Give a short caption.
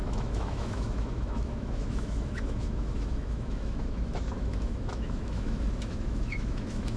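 Steady low rumble of a moving vehicle, heard from inside the cabin, with a few faint clicks.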